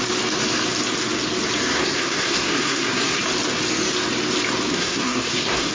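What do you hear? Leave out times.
Sausage, peppers and onions sizzling steadily in a frying pan.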